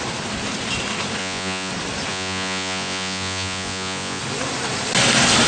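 Steady outdoor background hiss with no distinct events, stepping up louder about four and a half seconds in, when a faint low hum joins it.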